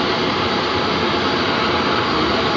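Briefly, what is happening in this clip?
Gas burner on a cooking-gas cylinder.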